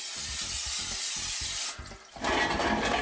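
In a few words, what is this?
cooking spray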